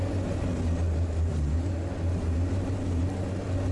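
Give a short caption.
Diesel engine of a Sherp all-terrain vehicle running steadily as it drives, heard from inside the cab as a constant low drone.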